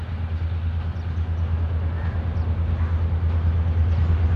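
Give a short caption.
Pakistan Railways GMCU-15 diesel-electric locomotive approaching at reduced speed, its engine a steady low rumble growing gradually louder.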